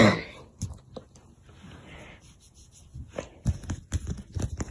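A short voice sound right at the start, then faint scattered clicks and a run of short taps and knocks of hand handling near the end.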